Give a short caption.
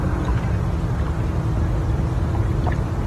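Steady low rumble of wind buffeting a phone microphone at a lakeshore, with a few faint, short high ticks.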